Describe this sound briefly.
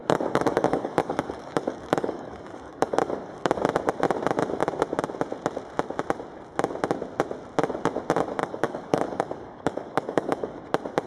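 Fireworks display: a dense, continuous string of bangs and crackling from bursting shells.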